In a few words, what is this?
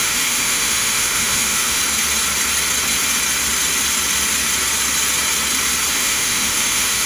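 bead milling machine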